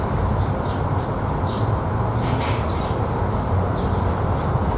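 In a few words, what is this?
bird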